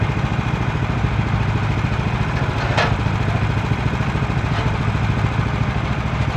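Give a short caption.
Small gas engine of a Woodland Mills HM126 portable bandsaw mill idling steadily, with a few light clicks and knocks as the log is handled on the mill bed.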